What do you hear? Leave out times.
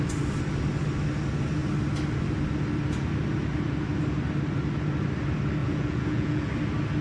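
1 kW handheld laser welding machine switched on and idling, its cooling fans and water chiller giving a steady low hum.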